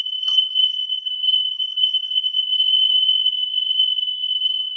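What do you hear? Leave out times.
A 3000 Hz speed-calibration tone played back from a test cassette on an Aiwa AD-F500 cassette deck, loud and steady.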